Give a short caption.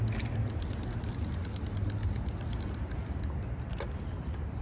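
Spinning reel being cranked to retrieve a small lure.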